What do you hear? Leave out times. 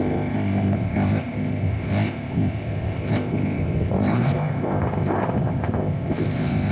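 Off-road buggy's engine revving hard up and down as the buggy claws up a steep dirt bank.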